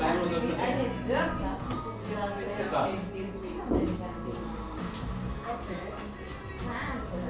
café silvia, linz-kleinmünchen